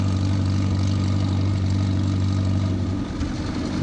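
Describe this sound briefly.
McCormick-Deering Super M tractor's four-cylinder gasoline engine running steadily at road speed.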